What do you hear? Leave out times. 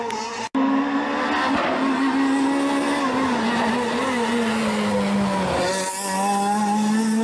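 Renault Clio R3 rally cars' 2.0-litre four-cylinder engines at full effort on a tarmac stage.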